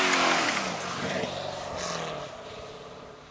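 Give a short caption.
A Ford Mustang drives past with its engine running.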